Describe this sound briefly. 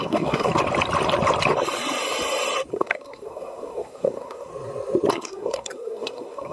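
Scuba diver breathing underwater through a regulator.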